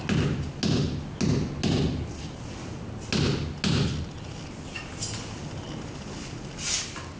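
Sharp knocks on patterned cement floor tiles being tapped down to bed them into wet mortar: five about half a second apart, a pause, then two more. A fainter knock and a short scrape follow near the end.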